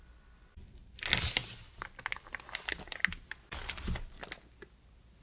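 Plastic piping bag filled with cream crinkling and crackling as a gloved hand presses and handles it. The crackles start about a second in and last roughly three and a half seconds.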